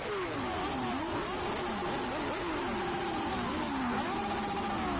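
Several superbike engines revved at a standstill, the revs rising and falling over and over, with more than one engine overlapping.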